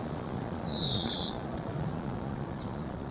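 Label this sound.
greenfinch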